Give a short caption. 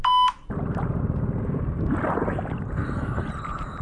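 Water sloshing and muffled underwater noise as the camera dips below the surface.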